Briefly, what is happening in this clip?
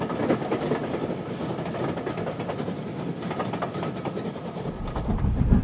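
A steam locomotive hauling a train of coaches.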